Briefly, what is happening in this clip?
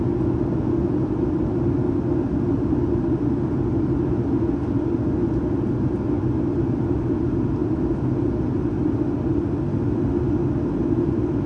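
Steady engine and airflow noise heard inside the cabin of a Boeing 737-800 in flight.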